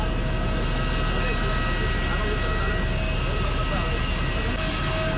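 Airliner jet engines running: a loud, steady rush with several high, steady whining tones over it, and faint voices underneath.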